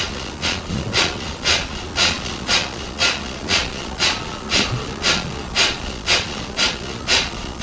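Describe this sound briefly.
Kapalabhati pranayama.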